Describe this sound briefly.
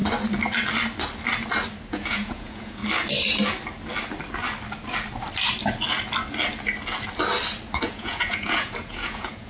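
Close-up chewing and crunching of food, including bites of crisp lettuce and cabbage salad. The crunches come in irregular clusters, with now and then the clink of a knife and fork against a plate.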